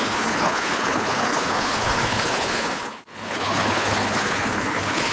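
Steady rushing noise of wind on the microphone, with a low hum under it. It fades out briefly about three seconds in and then returns.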